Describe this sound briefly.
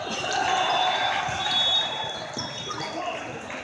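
Indoor volleyball play in a large echoing hall: a ball being struck and bouncing, sneakers squeaking on the sport court, and a constant mix of players' and spectators' voices.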